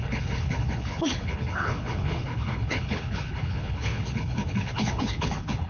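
Two pet foxes play-wrestling, with quick panting breaths and scuffling throughout and one brief squeak about a second in.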